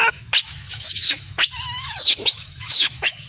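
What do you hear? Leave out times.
Infant macaque crying in distress.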